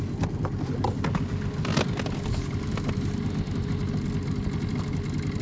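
A boat's outboard motor running steadily as a low rumble, with scattered light knocks and clicks over it.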